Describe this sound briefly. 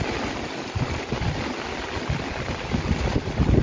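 Steady rain falling.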